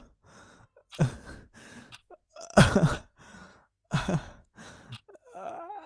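A man sighing and groaning wearily, about four breathy sighs more than a second apart, some ending in a falling voiced groan.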